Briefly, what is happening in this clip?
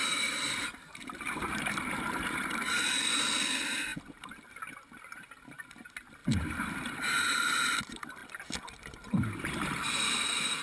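Scuba diver breathing through a regulator: about five hissing inhalations, each with a faint whistle, alternate with low bubbling exhalations. A few sharp knocks stand out.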